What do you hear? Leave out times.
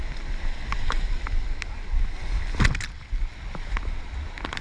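River water rushing and splashing around a kayak, with wind buffeting the microphone.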